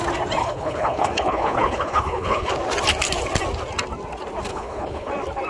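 A large flock of free-range chickens, mostly roosters, clucking together in a dense, overlapping chatter, with scattered sharp clicks.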